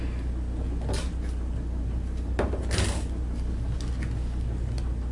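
Electrical tape being pulled off the roll in two short rasping pulls, about a second in and about two and a half seconds in; the second is louder and comes just after a click. A steady low hum runs underneath.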